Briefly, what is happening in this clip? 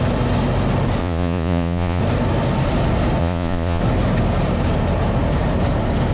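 Massey Ferguson 86 combine harvester running steadily, its engine and threshing machinery heard from the open driver's seat.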